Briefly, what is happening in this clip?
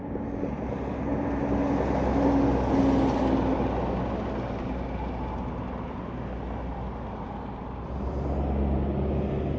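Semi trucks passing on a highway.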